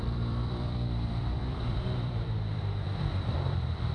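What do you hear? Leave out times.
Kart engine running hard, heard from on board, its pitch rising and falling over and over as the kart accelerates out of corners and slows into them.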